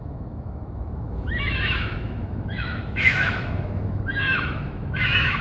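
Fox calling: a run of about five harsh, raspy calls, each about half a second long, starting about a second in and coming partly in close pairs.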